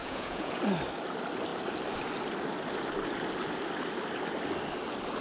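Shallow, fast river running over stones close to the microphone, a steady rushing of water, as a water bladder is held open under the surface to fill. A brief low falling sound about half a second in.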